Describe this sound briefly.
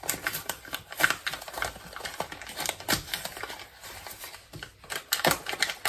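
Jiffy corn muffin mix package being picked and torn open by hand: irregular scratching, crinkling and small tearing sounds of cardboard and paper, as the package resists opening.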